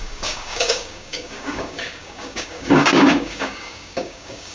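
Clattering and knocking of hard objects being handled, a few light clicks followed by a louder clatter about three seconds in.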